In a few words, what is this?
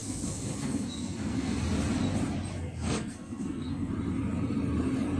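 bus engine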